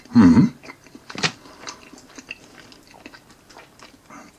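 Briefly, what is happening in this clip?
A person chewing a mouthful of creamy skin-on potato salad.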